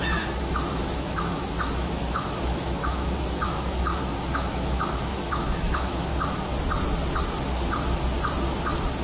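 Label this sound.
bird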